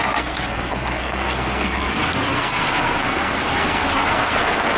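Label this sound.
vehicle engine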